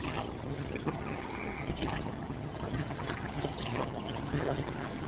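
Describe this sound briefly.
River water rushing and splashing around a small boat on rough water in rapids, with wind buffeting the microphone.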